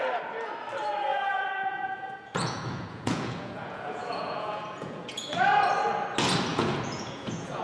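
Volleyball rally in a gymnasium: four sharp hits of the ball, from about two and a half seconds in, with players calling and shouting around them, echoing in the large hall.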